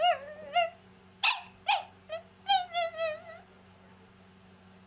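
A small chihuahua-type dog 'talking': a long whine that wavers up and down, then two sharp yips a little after a second in, then another shorter whine.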